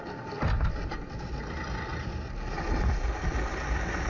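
Steady low rumble and water noise heard through a submerged camera, with one sharp knock about half a second in.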